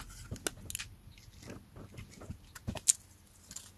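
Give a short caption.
Hands handling a smartphone's replacement screen and frame: scattered small clicks and taps of fingers and plastic parts.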